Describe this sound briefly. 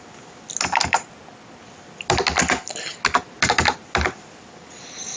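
Computer keyboard typing in short bursts of keystrokes.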